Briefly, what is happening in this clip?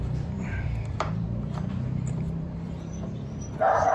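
Small clicks and taps of a license plate and its bolts being hand-tightened onto a motorcycle's plastic rear fender, over a low steady hum.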